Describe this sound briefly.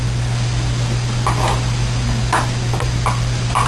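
Four sharp clicks over a steady low hum.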